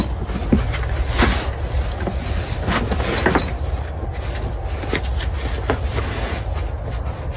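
Gear being packed by hand into a rucksack: rustling of nylon bags, with scattered light clicks and knocks.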